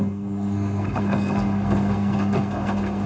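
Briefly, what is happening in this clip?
Front-loading washing machine turning its drum during the rinse: a steady motor hum with wet clothes and water tumbling and slapping inside.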